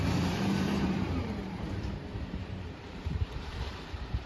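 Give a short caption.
Side-loader garbage truck's engine revving up as it pulls away.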